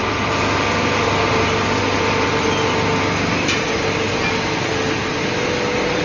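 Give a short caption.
Aluminium chip recycling plant machinery running: a steady mechanical drone with a constant hum.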